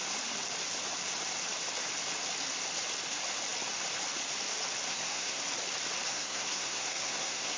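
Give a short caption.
Steady rushing of running water, an even hiss with no splashes or breaks.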